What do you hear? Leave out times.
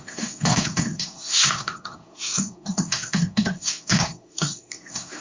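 Computer keyboard typing.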